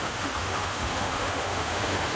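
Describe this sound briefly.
Lake outflow water rushing steadily through a corrugated drain pipe and gushing out of its mouth over rocks. The pipe is flowing freely now that a beaver dam clogging it has been dug out.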